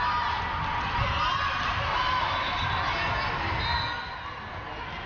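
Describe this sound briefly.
Busy indoor sports-hall din: many voices of players and spectators echoing in a large gym, with balls bouncing and being struck on the hardwood courts.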